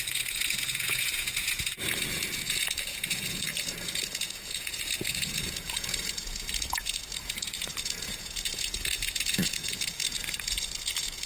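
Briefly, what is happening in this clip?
Underwater sound through a diving camera's housing: a steady fine crackle.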